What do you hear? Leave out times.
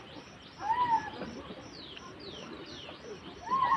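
Birds calling.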